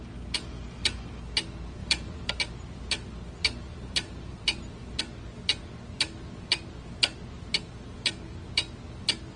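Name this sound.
clock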